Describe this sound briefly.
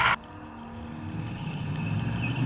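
Chevrolet Silverado pickup's engine at wide-open throttle down a drag strip, with heavy wind rush over the outside-mounted camera. It is floored from the launch.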